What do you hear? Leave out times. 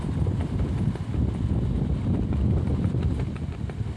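Storm surf breaking and washing up the beach. Heavy wind buffets the microphone, giving a loud, gusting rumble that rises and falls throughout.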